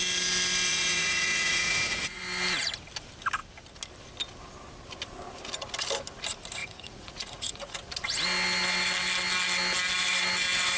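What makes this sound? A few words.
wood lathe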